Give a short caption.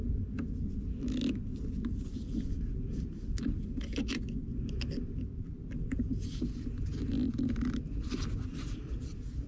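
Scattered small clicks, scrapes and rustling as fingers and a small flat-blade screwdriver work at the crimped metal clamp that holds the shift boot to a manual gear lever. A steady low rumble runs underneath.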